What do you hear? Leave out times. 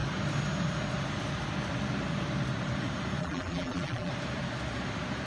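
Tea winnowing machine running steadily: its blower and the bucket elevator feeding it make a constant mechanical whirr with a steady hum.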